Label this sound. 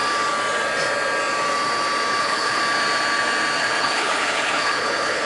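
heat gun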